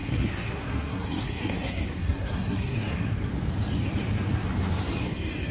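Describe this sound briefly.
Florida East Coast Railway double-stack intermodal well cars rolling past close by: a loud, steady rumble of steel wheels on rail, with a faint wheel squeal and a few sharp clicks.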